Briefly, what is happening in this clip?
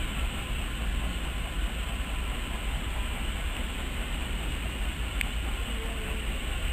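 Steam tank locomotive moving slowly along the track: a steady rumble and hiss, with a couple of faint clicks.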